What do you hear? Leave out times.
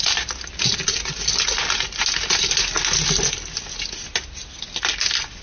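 Hands crushing and crumbling soft blocks of gym chalk, with irregular crunches and crackles and short hisses as powder sifts through the fingers.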